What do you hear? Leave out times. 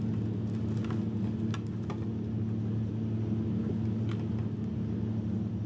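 A loud, steady low machine hum, unchanging throughout, with a few faint clicks over it.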